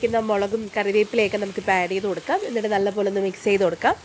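Chicken pieces sizzling as they fry in a non-stick kadai, stirred with a wooden spatula, under a woman talking throughout.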